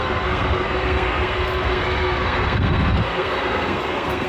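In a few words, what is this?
jet aircraft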